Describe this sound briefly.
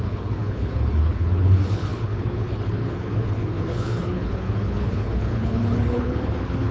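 MTR first-generation M-train car pulling out, its low running rumble marked by a few clicks over track joints.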